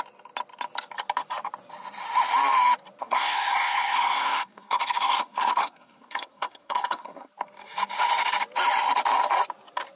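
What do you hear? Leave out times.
Wooden boards and hand tools handled on a wooden workbench: scattered knocks and clacks.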